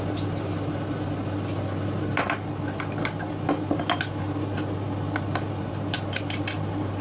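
Utensil clinking against a ceramic bowl while stirring a sauce with hot water: irregular sharp clinks, the loudest a little over two seconds in, with a steady low hum underneath.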